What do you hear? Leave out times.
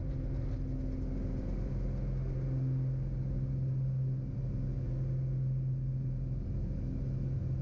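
Cessna 206's six-cylinder piston engine and propeller at takeoff power, heard from inside the cabin.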